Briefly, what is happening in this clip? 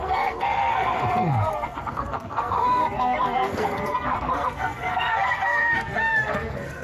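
Many caged gamecocks crowing and clucking, their calls overlapping.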